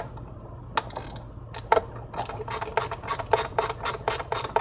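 Hand ratchet clicking as a T30 Torx screw is backed out of a bracket on a plastic intake manifold. A few separate clicks come first, then from about two seconds in a steady run of about five clicks a second.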